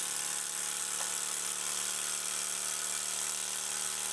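Gas-fired Mamod SP6 single-cylinder model steam engine running flat out: a fast, steady whirr with a constant hiss.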